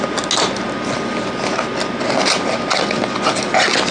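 A blade slitting the packing tape on a cardboard box and the cardboard flap being worked open: a series of short, sharp scrapes and rips, the longest about three and a half seconds in.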